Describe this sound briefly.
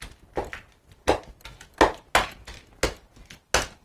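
Wooden pestle (tapoli) mashing ripe plantain in an earthenware grinding bowl (asanka).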